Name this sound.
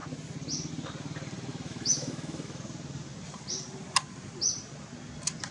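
bird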